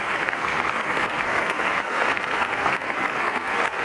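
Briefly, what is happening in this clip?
The orchestra's final chord dying away in the hall's reverberation.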